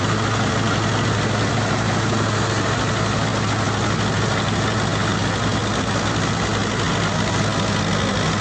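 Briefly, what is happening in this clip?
Powertrac Euro 50 tractor's diesel engine running steadily under load, driving a Jagatjit straw reaper through the PTO, with the reaper's machinery running along with it.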